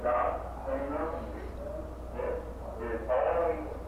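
Outdoor tornado warning siren sounding during its routine weekly test, its wail coming and going.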